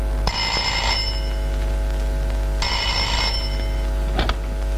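Desk telephone bell ringing, two rings of about a second each with a pause between, then a short click near the end, over a steady hum.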